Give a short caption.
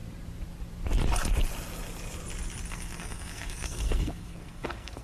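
Fishing rods and tackle being handled on the rocks.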